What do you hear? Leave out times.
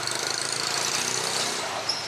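A small engine running steadily nearby, a continuous hum with a rough edge, amid street noise.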